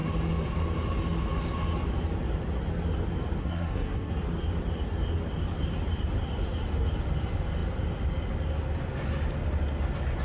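Metra Electric bilevel electric commuter train rolling past, a steady low rumble of wheels on rails.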